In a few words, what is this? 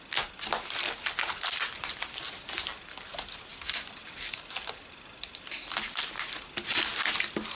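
foil wrapper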